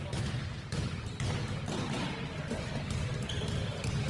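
Basketball being dribbled on a hardwood gym floor, bouncing about twice a second.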